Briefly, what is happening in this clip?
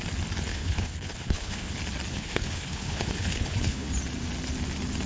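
Rain falling into a puddle on a wet gravel path: a steady hiss of rain with scattered single drops splashing.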